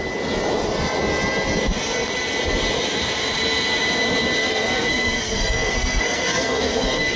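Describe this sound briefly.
Walkera QR LadyBird micro quadcopter flying low: its four small electric motors and propellers give a steady high-pitched whine.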